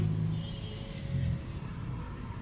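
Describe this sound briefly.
Traffic passing on a wet city street.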